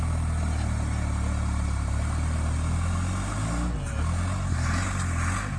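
First-generation Toyota pickup's engine running at a steady low speed, then revving up and down unevenly from about four seconds in as the truck, stuck in a deep rut, tries to climb the rock. A hissing rush joins the engine near the end.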